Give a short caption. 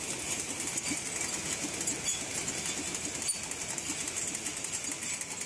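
Automatic tableware feeding and wrapping machine running, a steady, fast mechanical clatter.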